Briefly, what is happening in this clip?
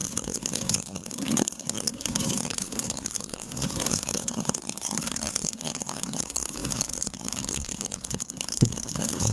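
Torrential thunderstorm rain pelting the river surface and the kayak, a dense steady hiss full of fine drop impacts.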